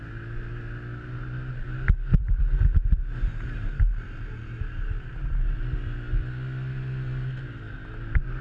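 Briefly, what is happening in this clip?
Honda TRX90 mini quad's small four-stroke single engine revving up and falling off again and again while racing on a dirt track, under rushing wind on a helmet-mounted camera, with frequent sharp knocks and thumps from the bumpy ride.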